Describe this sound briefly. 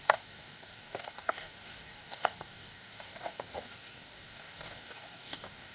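Cleaver chopping chilies on a wooden cutting board.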